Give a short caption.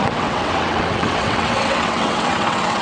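Road traffic going by on a bridge.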